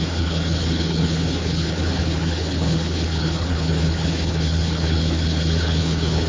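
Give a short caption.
Truck engine running steadily with a low drone while the truck drives along, heard from inside the cab.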